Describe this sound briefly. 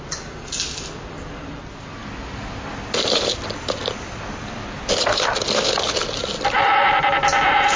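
A hand rummaging through tube-shaped crisps in a plastic tub, the snacks rustling and crunching in short bursts.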